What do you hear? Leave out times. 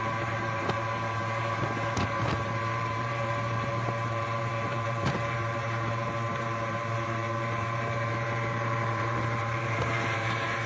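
Suzuki two-stroke pickup engines racing at steady revs: a loud, constant buzzing drone with wind rushing over the microphone.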